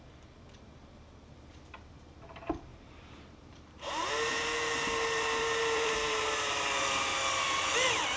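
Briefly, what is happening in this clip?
Cordless drill-driver driving screws to fasten a speaker into its enclosure.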